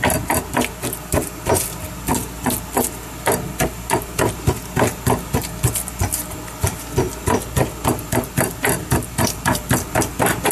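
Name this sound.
fork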